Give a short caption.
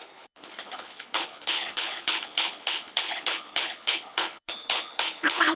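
Hand hammer striking hot spring steel on an anvil while forging a knife blank.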